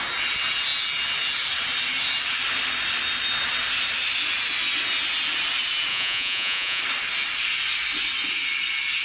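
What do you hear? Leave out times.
Handheld angle grinder grinding down the weld seam on a metal sphere: a steady, unbroken grinding hiss with a thin high whine through it.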